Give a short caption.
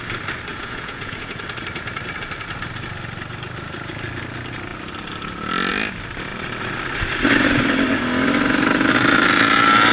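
Dirt bike engine running along a stony track, with a few sharp clicks of stones.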